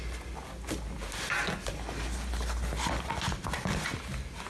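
Handling sounds as a tablet and a sketchbook are moved about on a wooden table: a soft rustle and several light taps and knocks, the sharpest a little under four seconds in.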